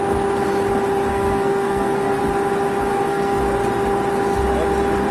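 A steady machine hum holding two constant pitches, with no change in level.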